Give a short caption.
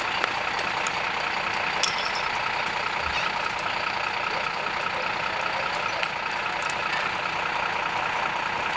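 Fire apparatus diesel engine running steadily.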